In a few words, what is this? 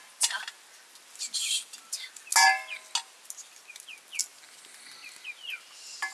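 steel bowl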